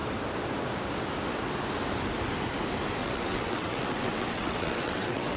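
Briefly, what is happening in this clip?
Rogie Falls, a river waterfall cascading over rocks, rushing steadily as constant white noise.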